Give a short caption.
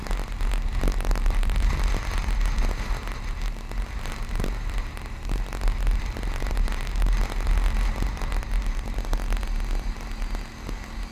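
CanAm Outlander ATV riding over a gravel road, its engine drone nearly buried under heavy wind buffeting on the camera microphone. Scattered crackles and knocks from gravel and bumps come through.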